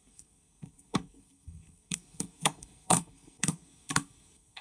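Gold slime, softened with conditioner, being pressed and poked by fingers. It makes about ten sharp, irregular clicks and pops as air pockets burst, starting about a second in.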